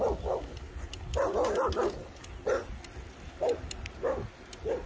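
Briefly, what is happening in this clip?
A dog barking repeatedly.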